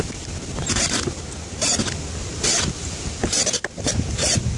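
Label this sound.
cordless drill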